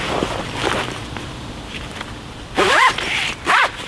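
A zip pulled quickly twice, about three seconds in and again near the end, each pull rising and falling in pitch, after faint rustling of gear being handled.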